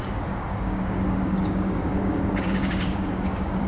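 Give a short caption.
Steady low rumble and hum of distant highway traffic.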